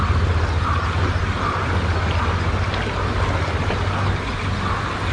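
Shimano Twin Power 4000XG spinning reel being cranked steadily to retrieve a lure, a soft whir coming round about once every three-quarters of a second, over a steady low rumble.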